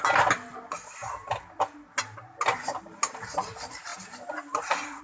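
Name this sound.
cooking pan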